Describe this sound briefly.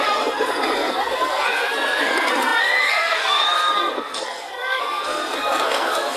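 A crowd of onlookers screaming and shouting in alarm, many voices overlapping in high, rising and falling cries, at a small child being carried into the air by a kite's tail.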